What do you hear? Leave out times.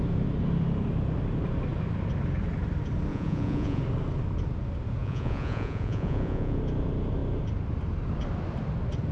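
Motorcycle riding through slow city traffic: a steady engine rumble with road and wind noise heard from the rider's seat.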